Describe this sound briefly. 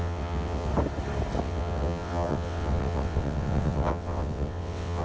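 A small open boat's motor runs with a steady hum at cruising speed.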